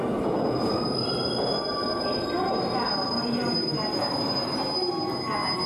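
JR East 701 series electric train arriving and braking at the platform: a dense rumble of wheels on rail with scattered squeals, and a high, steady squeal that sets in about half a second in and holds as the train slows to a stop.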